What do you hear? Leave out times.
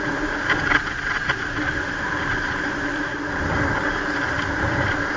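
Ride noise of a bicycle rolling along a paved park path, picked up by a camera mounted on the bike or rider.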